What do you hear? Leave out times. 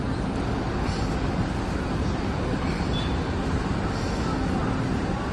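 City street traffic with buses passing: a steady rumble of engines and tyres, with a few brief clicks.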